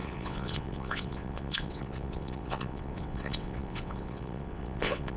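A person chewing bubble gum with the mouth working it: scattered wet smacks and clicks, two louder smacks about one and a half seconds in and near the end, over a low steady hum.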